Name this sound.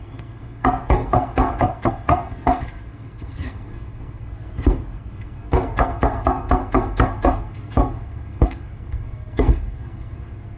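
knife chopping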